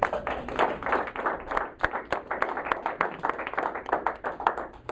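A small audience applauding, a handful of people clapping in quick, uneven claps.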